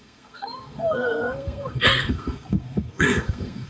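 A cat meowing once: a drawn-out cry that slides down in pitch and wavers, in the first half, followed by low muffled murmuring.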